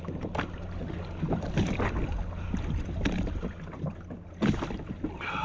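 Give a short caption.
Yamaha SHO jet ski's engine running steadily on the water, a low even hum, with irregular sharp knocks and splashes of the hull on the chop.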